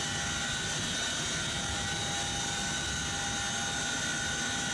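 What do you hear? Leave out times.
CH-47 Chinook helicopter running, heard from inside its cargo bay by the open rear ramp: a steady turbine whine with several high tones over heavy low rotor and engine noise, level throughout.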